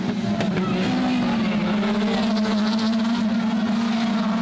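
Autocross cars' small engines held at high revs as they race around a dirt track, a loud, steady drone with little rise or fall.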